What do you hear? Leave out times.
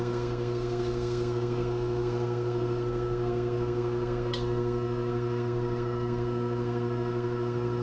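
Electric pottery wheel running with a steady, unchanging motor hum while a soft-clay mug is thrown.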